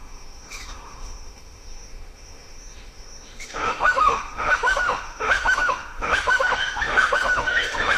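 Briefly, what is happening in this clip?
Forest birds singing.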